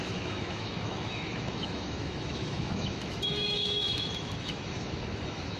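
City traffic noise, a steady hum, with a short vehicle horn toot about three and a half seconds in.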